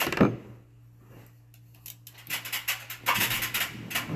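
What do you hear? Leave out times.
Irregular clicking, tapping and rattling of hands working plastic and metal parts around the PCM at the firewall of a truck engine bay.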